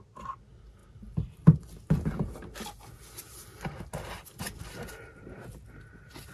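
Handling of plastic containers with nitrile-gloved hands: a sharp knock of plastic on the table about one and a half seconds in, a few smaller knocks, then faint scraping and rustling of gloves on plastic with a brief squeak.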